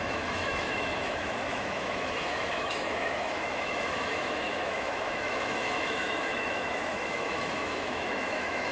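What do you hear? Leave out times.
A train passing through a grade crossing at speed: a steady, loud rumble of wheels on rail that holds level throughout, with a faint high ringing in the mix.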